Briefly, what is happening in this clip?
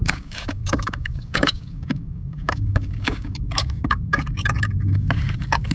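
Hammer and pry bar tapping and clinking on steel form pins and wooden footing forms: many sharp, irregular knocks and metallic clinks as the formwork is pried loose and the pins are popped out.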